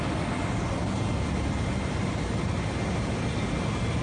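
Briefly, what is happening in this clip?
Steady machine noise of a Simonazzi Bluestar rotary isobaric filler running.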